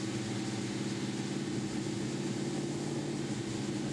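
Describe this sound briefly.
Cammed 4.6-litre V8 of a 2001 Ford Mustang GT with a Magnaflow exhaust, running on a chassis dyno.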